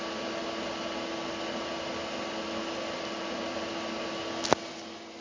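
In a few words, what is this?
machine hum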